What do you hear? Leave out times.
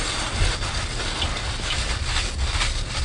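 Hands squeezing and crumbling a dry sand-and-cement block.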